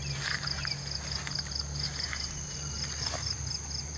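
Insects chirping in a steady, even high pulse of about five chirps a second, over a low steady hum, with scattered brief rustles of feet and legs pushing through grass and weeds.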